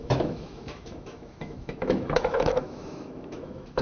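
Metal clinks and knocks as a motorcycle's rear wheel is taken out of the swingarm, with the brake caliper and its bracket handled. There is a short ringing clatter about two seconds in and a louder knock near the end.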